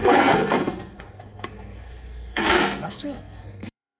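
Hinged plastic hood of a Hunter benchtop brake lathe being lowered and knocking shut: a short clattering rustle lasting under a second, then a light click.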